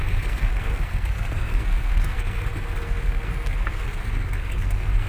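Heavy rain falling on a car's roof and windshield, heard from inside the cabin over the steady low rumble of the car driving on a wet road.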